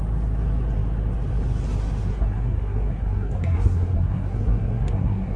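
Steady low rumble of a moving vehicle, with a couple of faint ticks in the second half.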